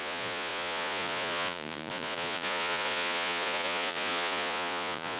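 Ocean surf washing on the beach, with wind buffeting the microphone; the rush of surf swells louder about halfway through, then eases off.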